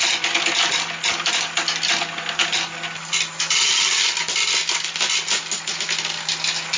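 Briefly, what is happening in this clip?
Small balls clattering and clicking against the plastic chutes and trays of a toy water marble run, over water running and splashing, in a continuous busy patter. A steady low hum runs underneath.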